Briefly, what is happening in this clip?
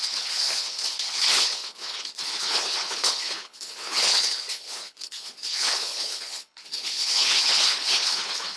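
Brown kraft wrapping paper being torn and crumpled off a cardboard box: continuous crinkling and ripping in uneven swells.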